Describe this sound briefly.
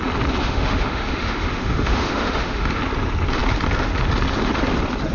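Mountain bike riding fast down a dirt trail.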